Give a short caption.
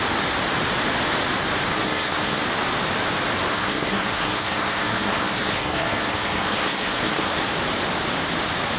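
Cascading stream waterfall running high with storm floodwater: a loud, steady rush of water.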